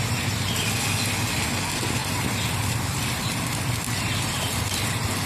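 Steady outdoor background noise: a low hum under an even hiss, with no distinct sound standing out.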